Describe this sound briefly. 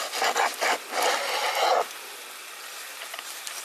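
Large knife slicing through a seared steak on a wooden cutting board: about five bursts of rasping strokes through the crust, several marked by a sharp knock of the blade on the board.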